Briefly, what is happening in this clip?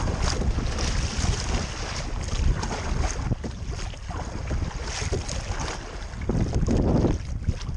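Choppy sea water splashing and slapping against the hull of a sit-on-top sea kayak under way, with wind buffeting the microphone.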